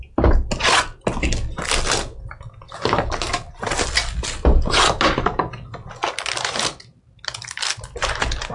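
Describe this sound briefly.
Panini Prizm hobby boxes and their foil card packs being opened and handled: bursts of tearing and crinkling.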